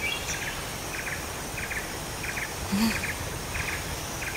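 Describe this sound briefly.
Rural outdoor ambience of chirping wildlife.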